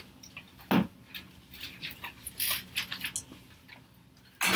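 Scattered small clicks, taps and knocks of desk work in a small classroom, such as pencils, paper and objects set down on desks, with two louder knocks about half a second in and near the end.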